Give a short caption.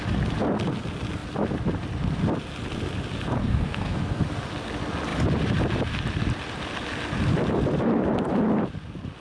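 Wind buffeting the microphone of a camera riding on a mountain bike, mixed with the rumble of knobby tyres on a gravel road and irregular jolts from the bumps.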